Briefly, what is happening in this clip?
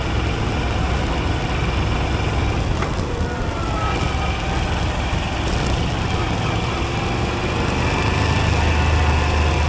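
Moto Guzzi V85TT's air-cooled V-twin engine running as the motorcycle is ridden along a winding road.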